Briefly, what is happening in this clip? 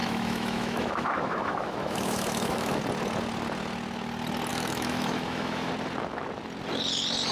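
Racing kart engine running hard at speed, its note rising and falling with throttle through the corners, with wind on the microphone.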